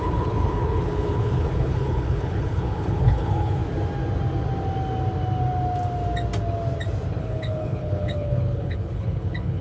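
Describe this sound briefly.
Inside the cabin of an Opel Rocks-e electric microcar on the move.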